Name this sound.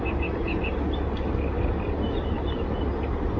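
outdoor ambience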